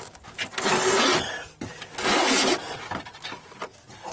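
Wires and hands rubbing and scraping against the trunk panel and top-well trim, in two short spells.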